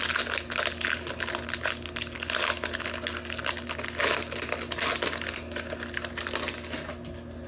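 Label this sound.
card pack wrapper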